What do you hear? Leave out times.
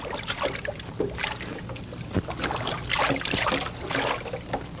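Water splashing and sloshing around a small wooden boat, with irregular knocks and bumps as people move about in it. A steady low hum runs underneath.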